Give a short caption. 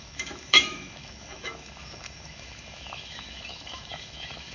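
Metal ladle stirring a stainless steel pot of simmering chicken stew: a steady low bubbling with a handful of sharp clinks as the ladle knocks the side of the pot.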